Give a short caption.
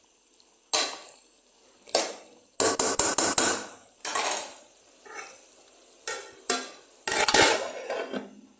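Chicken and potato pieces being stirred and tossed in a pan of hot oil: repeated scraping strokes of a utensil against the pan over light sizzling.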